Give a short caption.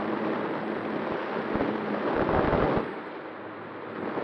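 Wind rushing over the onboard camera's microphone on a Skua FPV flying wing in flight, with the steady hum of its electric motor and propeller underneath and frequent crackling buffets.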